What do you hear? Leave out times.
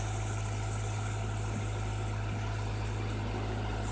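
An engine idling steadily, a low even hum that holds unchanged throughout.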